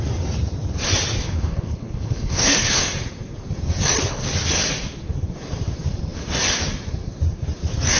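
Sharp hissing exhalations, one about every second and a half, in time with repeated overhead kettlebell snatches, over a low steady rumble.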